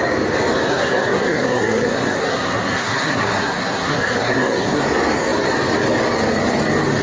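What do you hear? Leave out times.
A machine running steadily: a continuous noise with a low hum that stays at a constant level, unbroken by speech.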